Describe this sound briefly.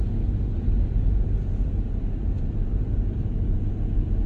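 Steady low rumble of a vehicle driving along a busy road: engine and road noise, even throughout.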